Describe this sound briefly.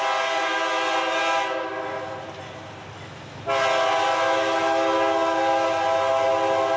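Air horn of a GE B40-8W diesel locomotive sounding the grade-crossing signal as the train passes.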